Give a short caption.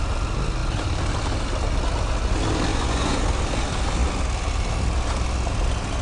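KTM Adventure R motorcycle riding slowly down a gravel track.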